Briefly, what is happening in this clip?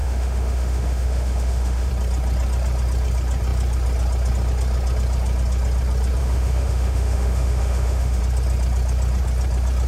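Cessna 172S Skyhawk SP's four-cylinder Lycoming engine and propeller running at low power as the aircraft taxis, a steady low drone heard from inside the cabin.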